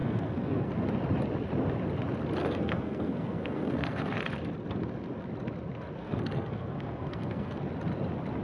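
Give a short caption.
Wind buffeting the microphone of a bicycle-mounted camera while riding, a steady low rushing noise.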